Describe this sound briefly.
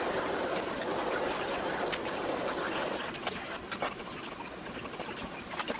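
Hot oil sizzling and bubbling steadily as food deep-fries in a pot.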